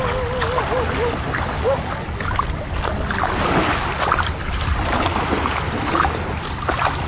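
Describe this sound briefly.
Beach ambience: small waves washing onto sand under a steady low rumble of wind, with scattered faint clicks and taps.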